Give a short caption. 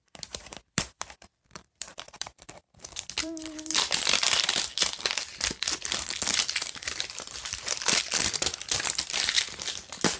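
Plastic wrapping being torn and peeled off a Hairdooz doll's bottle-shaped package, crinkling and crackling.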